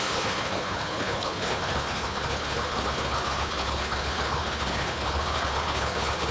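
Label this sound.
motorcycle engine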